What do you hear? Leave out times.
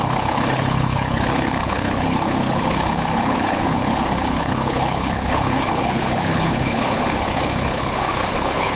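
Twin-turbine MD Explorer air ambulance helicopter running at take-off power and lifting off.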